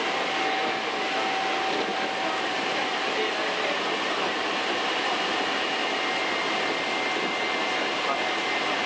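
Hankyu 'Kyo-train' electric train running steadily at speed, heard from inside the car: an even rumble of wheels on rail with a thin steady whine above it. Fainter higher tones join about halfway through.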